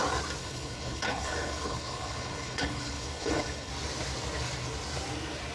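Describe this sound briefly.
Beef pieces frying in oil in an aluminium pressure cooker, stirred with a slotted steel spoon: about five sharp clinks of the spoon against the pot and some scraping, over a soft steady sizzle.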